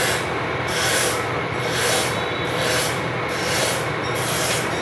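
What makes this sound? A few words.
scraping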